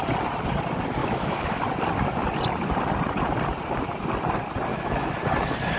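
Steady wind buffeting the microphone over a low road-and-engine rumble, as heard riding on a moving vehicle.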